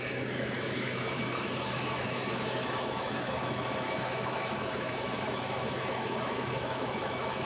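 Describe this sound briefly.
Aquarium filter running in a turtle tank.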